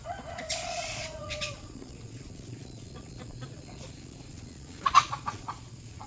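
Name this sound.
animal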